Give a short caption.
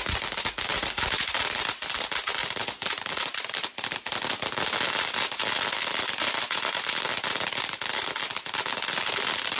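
"Yellow Bees" firework fountain crackling loudly in a dense, rapid string of pops, with a few low thumps as the crackle starts.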